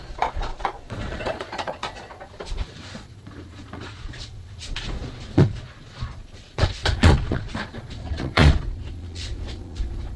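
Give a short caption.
Wooden overhead cabinet doors in an RV opening and closing while the cupboards are emptied: a run of scattered knocks and clatters.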